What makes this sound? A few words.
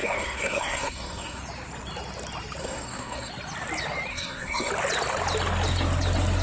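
RC excavator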